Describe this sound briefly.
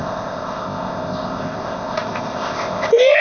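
Steady outdoor background noise with scattered clicks and knocks from a body-worn camera shifting as its wearer moves.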